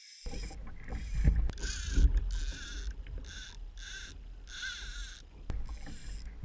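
A kayak moving through open water: water rushing and sloshing against the hull in even swishes about every half second or so, over a low rumble of wind buffeting the microphone.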